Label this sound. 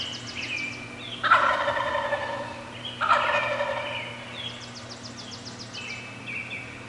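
wild turkey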